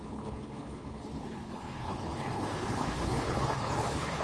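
Road traffic: a motor vehicle passing close by, its noise swelling through the middle and falling away near the end.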